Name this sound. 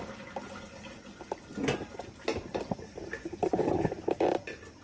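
pouring water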